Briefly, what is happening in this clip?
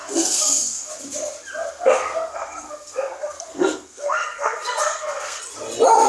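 Dogs playing and vocalising.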